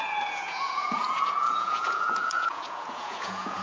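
Police car siren wailing: its pitch falls at the start, then climbs slowly for about a second and a half and fades away near the end.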